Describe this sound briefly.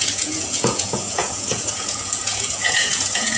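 Fried rice sizzling in a stainless steel pan while a spoon stirs and scrapes it, with short clinks and scrapes of the spoon on the pan.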